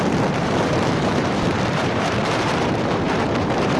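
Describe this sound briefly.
Strong sandstorm wind rushing and buffeting the microphone on a moving motorcycle, a loud, steady, unbroken rush.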